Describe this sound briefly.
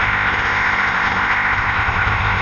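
Desert Aircraft DA-150 twin-cylinder two-stroke gasoline engine and propeller of a large-scale aerobatic model plane running in flight, heard on board.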